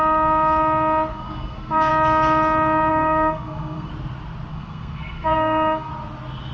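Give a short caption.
Air horn of an approaching Indian Railways WDG4 diesel locomotive sounding in repeated blasts.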